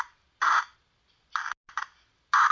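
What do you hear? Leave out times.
Chopped bursts of hissing static, about eleven of them, each cut on and off abruptly with brief dead gaps between.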